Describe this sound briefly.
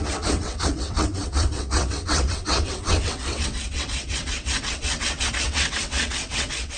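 Metal part of an antique crepe iron being sanded by hand with abrasive paper.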